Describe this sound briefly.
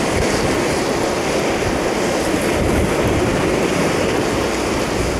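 Wind buffeting the microphone over the steady wash of sea surf on the rocks.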